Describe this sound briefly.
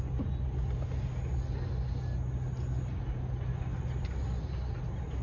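A car engine idling with a steady low hum, with a few faint clicks and taps as the gear knob is screwed onto the shift lever.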